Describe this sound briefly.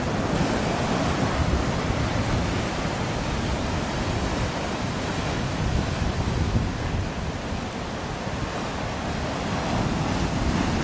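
Pacific surf breaking and washing in over rock and shore, with wind rumbling on the microphone. Three louder surges of hissing white water stand out.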